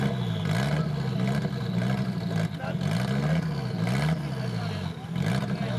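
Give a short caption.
Engine of a Suzuki SJ-based off-road trial special revving up and down again and again as it crawls over obstacles, its pitch rising and falling in long sweeps.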